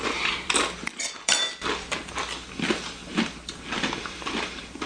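Tortilla chips being bitten and chewed: a run of irregular crisp crunches.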